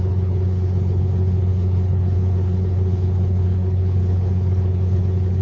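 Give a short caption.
Combine harvester running at working speed, heard from inside the cab: a steady, loud low drone with a constant hum of engine and threshing machinery while it unloads corn into a grain cart on the go.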